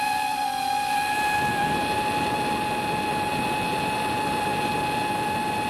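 Motor and propeller of a small aircraft running at a steady high pitch, with wind rushing past that grows louder about a second in.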